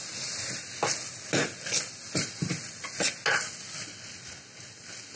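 Steel spoon stirring thick onion-tomato masala in a pressure cooker, clinking and knocking against the pot about seven times in quick, uneven succession, then going quiet near the end.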